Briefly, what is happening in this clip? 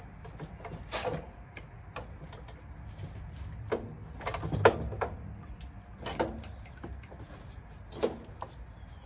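Irregular metal clicks, clunks and scrapes as a replacement starter motor is worked into its mounting on a lawn tractor's engine.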